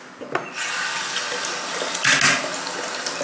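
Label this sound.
water tap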